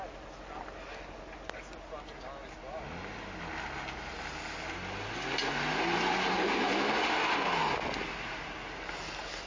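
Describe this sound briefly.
Jeep Wrangler engine revving under load in mud.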